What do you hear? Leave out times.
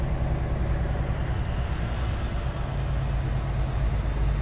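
Semi-truck's diesel engine running with low, steady cab rumble while the truck rolls slowly.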